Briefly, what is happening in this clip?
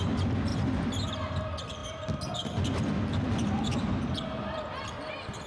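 A basketball being dribbled on a hardwood court during live play, a series of sharp bounces, mixed with players' voices calling out.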